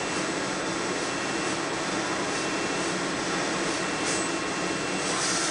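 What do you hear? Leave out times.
A Fryer ET-21 CNC toolroom lathe running steadily while machining, with its spindle and tooling making a continuous loud noise under a low hum.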